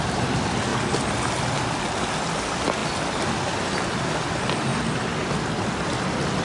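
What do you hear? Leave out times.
Small mountain brook babbling: a steady rush of running water, with a few sharp clicks over it.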